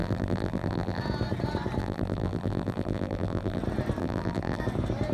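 Small boat engine chugging steadily with a fast, even beat, heard from on board.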